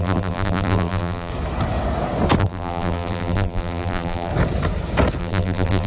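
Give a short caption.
Wind buffeting the microphone in gusty, irregular thumps at an open window of a moving truck, over steady road and engine noise.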